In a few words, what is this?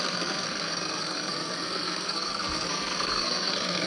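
hedge trimmer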